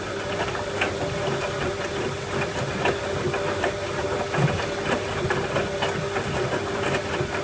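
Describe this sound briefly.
Bosch Maxx WFO3274EX front-loading washing machine turning its drum during the wash phase of a 40°C coloured wash.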